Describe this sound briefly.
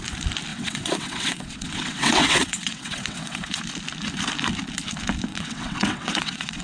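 Small wood campfire crackling with scattered sharp snaps, while sticks of kindling are knocked and shifted in the fire pit.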